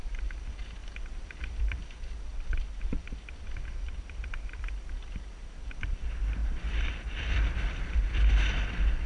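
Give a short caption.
Wind buffeting a helmet-mounted action camera's microphone on a moving mountain bike, with scattered clicks and rattles from the bike and its tyres on a rocky dirt trail.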